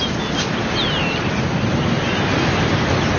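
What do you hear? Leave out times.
Open grassland ambience.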